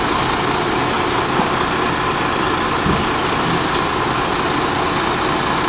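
Concrete mixer truck's diesel engine idling steadily.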